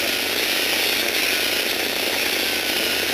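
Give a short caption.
Two Tamiya Universal gearbox motors whirring as they drive the Lego Technic gears and leg linkages of an eight-legged walking robot, the plastic gearing clattering steadily, with a few sharp clicks.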